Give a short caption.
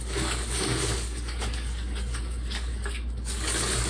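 Rummaging through the lower drawers of a refrigerator: irregular knocks, clatters and rustling of containers and bags, over a steady low hum.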